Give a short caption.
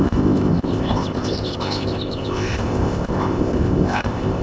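Outdoor ambience with a steady low hum throughout.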